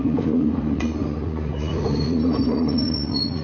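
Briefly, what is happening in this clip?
Broad-gauge intercity passenger coaches rolling carefully past: a steady rumble of wheels on rail, with high-pitched wheel squeal that comes and goes and a few clacks over rail joints.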